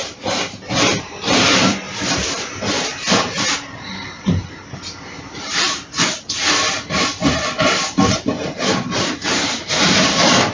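A wide bristle paintbrush scrubbing back and forth over wooden bench boards, brushing on a wet coat of wood impregnant in quick, uneven strokes, about two a second.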